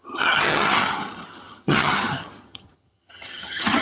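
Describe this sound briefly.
Irregular bursts of knocking, scraping and shuffling from a person making his way through a metal-framed mesh pen gate, with handling noise on the camera.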